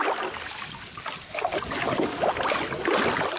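Canoe paddle strokes on a lake: the blade dips and pulls through the water with splashing and dripping, in several surges spaced a second or so apart.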